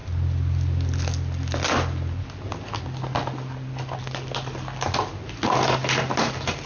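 Plastic shrink-wrap being cut and peeled off a Blu-ray case: scattered light crinkles, a sharp snap about one and a half seconds in, then a denser run of crinkling and tearing of the film near the end.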